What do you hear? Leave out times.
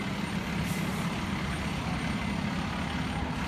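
Steady low rumble of heavy truck engines running, with street traffic noise.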